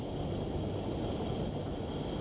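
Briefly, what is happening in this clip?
Wind rushing and buffeting over the microphone of a camera on a fast road-bike descent: a loud, steady, low rumble.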